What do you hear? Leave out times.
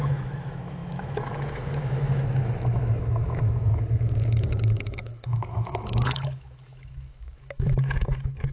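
Underwater camera housing being hauled up from the bottom.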